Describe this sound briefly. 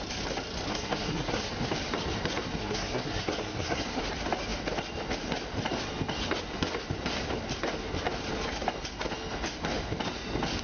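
Amtrak stainless-steel passenger cars rolling past close by: a steady, loud rumble with wheels clicking on the rails.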